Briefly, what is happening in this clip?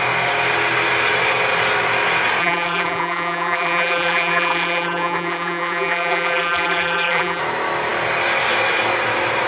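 Variable-speed wood lathe running at about 1300 rpm while a turning tool cuts a spinning wooden pen blank. The scraping cut swells and eases with each pass along the barrel.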